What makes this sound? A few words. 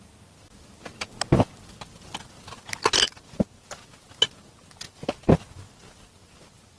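glass dish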